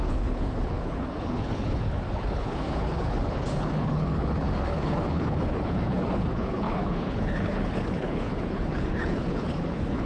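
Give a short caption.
Steady city street traffic noise.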